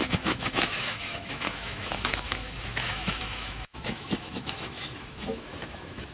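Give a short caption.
A hand tool's blade chopping into grass-covered soil to cut turf: a quick, irregular run of sharp strikes.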